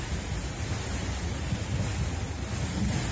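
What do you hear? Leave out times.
Freight train's flat wagons rolling slowly past on the adjacent track: a steady rumble of wheels on rail, with wind buffeting the microphone.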